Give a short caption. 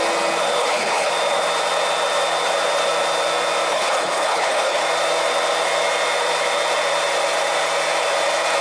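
Small electric transfer pump running steadily, drawing propylene glycol antifreeze from a bucket through hoses to fill a hot-water heating system.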